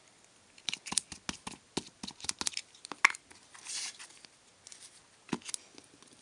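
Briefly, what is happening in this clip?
Wood-mounted rubber stamp being pressed and tapped repeatedly onto card on a table, giving clusters of sharp knocks, with paper rustling as the card is handled.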